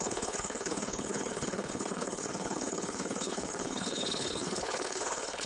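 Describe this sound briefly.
Pneumatic tie tamper hammering rapidly as it packs ballast under a railroad tie.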